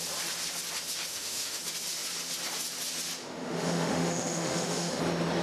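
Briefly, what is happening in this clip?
Hand-held air-powered grinder running on a fiberglass and wood boat seat base.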